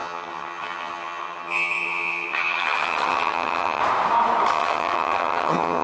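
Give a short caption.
Ice hockey play heard from on the ice: a steady scrape of skates, with scattered sharp clacks of sticks and puck and a few thuds.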